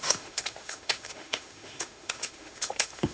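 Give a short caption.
Close-miked eating: two people biting and chewing tandoori chicken, a steady irregular run of wet mouth clicks and smacks.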